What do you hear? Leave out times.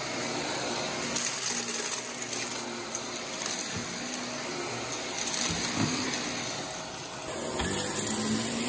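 Upright vacuum cleaner running steadily on carpet, its motor humming as it is pushed back and forth, with occasional small clicks.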